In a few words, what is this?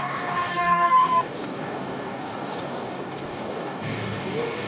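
coolant trickle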